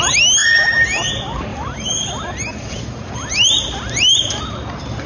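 Guinea pig wheeking: a run of short rising whistles, the loudest two about three and a half and four seconds in.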